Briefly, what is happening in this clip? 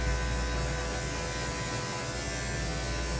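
Electric dog clippers with a #10 blade running steadily while a dog pants.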